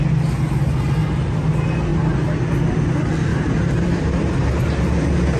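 Steady road traffic rumble from cars on a city street, a continuous low hum without distinct events.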